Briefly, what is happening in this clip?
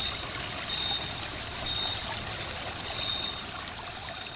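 A steady chorus of stridulating insects: a dense, rapid high trill, with short chirps from another insect repeating irregularly at a slightly lower pitch.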